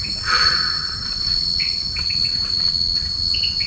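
Crickets trilling in the jungle night, one steady high-pitched unbroken note with a few fainter, shorter insect calls beneath it.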